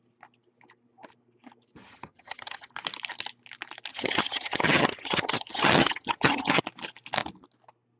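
A foil Bowman Chrome trading-card pack being torn open and its wrapper crinkled: a few light clicks at first, then a dense crackling rustle lasting about five seconds before it stops.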